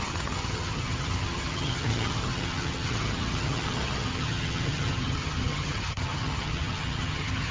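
Steady hiss and patter of a small pond fountain's jet falling back into the water, over a low constant rumble. The sound drops out for an instant about five and a half seconds in.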